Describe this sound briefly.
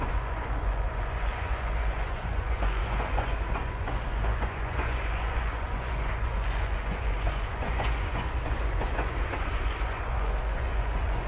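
Freight train of hopper wagons rolling past steadily, with a continuous rolling noise and the clickety-clack of wheels over the rail.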